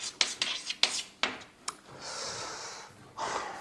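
Chalk writing on a blackboard: a quick run of taps and scratching strokes for about two seconds, then a soft hiss lasting almost a second and a short rustle just before the end.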